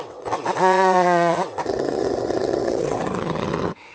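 Two-stroke chainsaw revving high, dropping off twice and climbing back. About two seconds in, the steady note turns into a rougher, noisier sound as the chain cuts into the log under load. The sound stops suddenly at the end.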